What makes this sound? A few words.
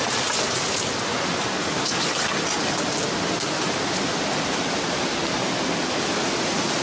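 rustling leaves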